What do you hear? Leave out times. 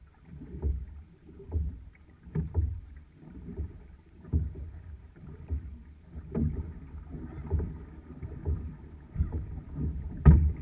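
Six-person outrigger canoe being paddled.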